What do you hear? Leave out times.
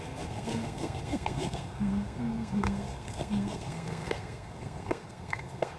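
Split dry sticks knocking and clacking against each other as they are laid crosswise into a small fire lay.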